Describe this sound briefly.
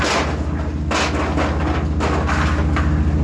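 Metal freezer trays and frozen skipjack tuna clattering and knocking as the fish are tipped down hatches into the fish hold, with many sharp knocks at irregular intervals. A steady low machinery hum runs underneath.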